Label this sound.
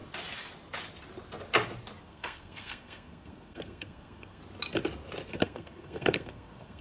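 wrench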